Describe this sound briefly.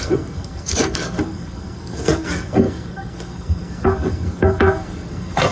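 Kitchen knife chopping green onions on a wooden board.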